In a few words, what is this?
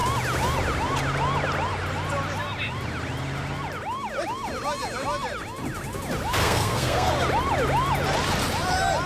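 siren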